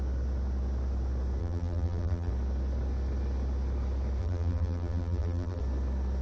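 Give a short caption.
Diesel engine of a Caterpillar 375L excavator running steadily, heard from inside the cab as a deep, even rumble with a strong low hum.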